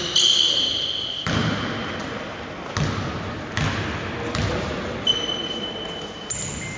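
A basketball bouncing on a hardwood court, several single bounces about a second apart, as the free-throw shooter dribbles before his shot. Short high squeaks come from sneakers on the floor.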